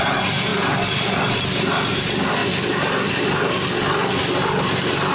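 Corn grinding mill driven by a 6.5 hp gasoline engine, running steadily and grinding corn kernels into meal, with a pulsing about twice a second.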